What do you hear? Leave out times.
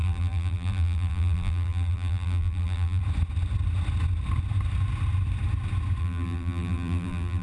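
Cruiser motorcycle engine running at road speed, heard from the bike with wind rushing over the microphone.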